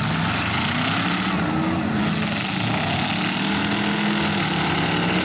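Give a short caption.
Several full-size V8 demolition derby cars revving up and down, their engine notes overlapping and rising and falling constantly.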